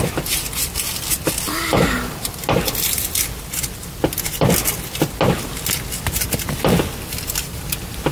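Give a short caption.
Fireworks going off at a distance.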